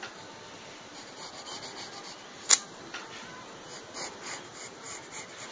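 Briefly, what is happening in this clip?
Pencil scratching on lined paper in soft, short strokes, faint throughout.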